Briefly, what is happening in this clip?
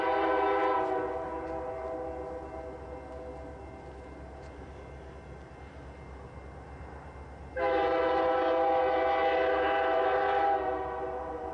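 Horn of a diesel locomotive, UP SD70M 4636, at the head of an approaching freight train. It sounds five long blasts of a chord of steady tones.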